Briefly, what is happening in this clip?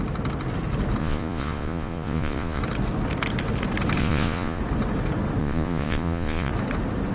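Car driving, heard from inside the cabin: a steady rumble of engine and tyre noise.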